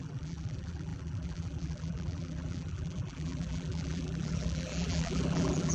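Steady low rumble of outdoor background noise, swelling louder about four and a half to five and a half seconds in.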